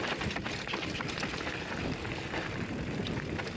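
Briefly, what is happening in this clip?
2008 Intense Tracer full-suspension mountain bike clattering and rattling over rough ground on a fast descent, with constant small knocks from the tyres and frame and wind rushing over the camera microphone.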